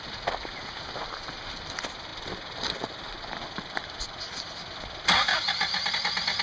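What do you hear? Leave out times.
Off-road pickup's small four-cylinder engine working on a rock ledge, with gravel crackling under the tyres.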